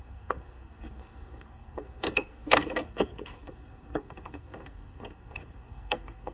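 Irregular metallic clicks and knocks as a replacement car A/C compressor is manoeuvred against its mounting bracket to get it onto the stud, with a cluster of louder knocks about two to three seconds in.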